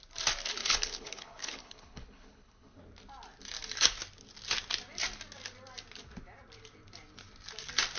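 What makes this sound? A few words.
card pack wrapper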